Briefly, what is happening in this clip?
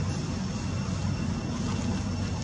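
Steady low outdoor rumble.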